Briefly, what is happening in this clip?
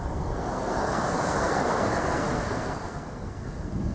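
Wind buffeting the microphone over choppy sea.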